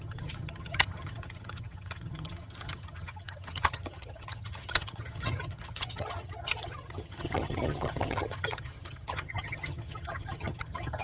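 Small clicks, snaps and scraping as a screwdriver pries a strip off the cell bus bars of a BYD blade battery pack, with a denser crackle of peeling about two-thirds of the way through. A low hum runs under the first few seconds.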